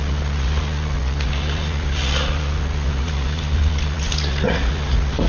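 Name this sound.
Lego bricks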